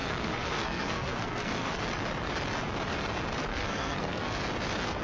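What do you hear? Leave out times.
Heavy wind noise battering the microphone of a camera on a moving motorcycle, over road and engine rumble.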